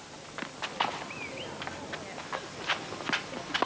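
Tennis rally: sharp pops of the racket hitting the ball and the ball bouncing, the loudest about a second in and another just before the end, with players' footsteps on the court between them.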